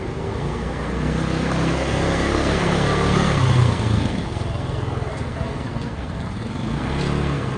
碧雲寺, Hsiao Liouciou Island - In the square
In the square in front of the temple, Traffic Sound
Zoom H2n MS+XY
1 November 2014, 14:47